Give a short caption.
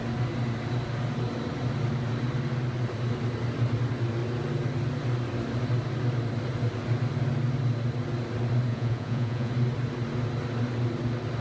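DX268 two-for-one (TFO) twisting machine running, its rows of spindles spinning at speed: a loud, steady mechanical hum with a faint high whine over it.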